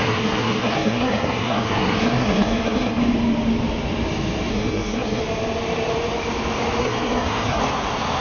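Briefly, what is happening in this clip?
NS DDZ double-deck electric train pulling away from the platform.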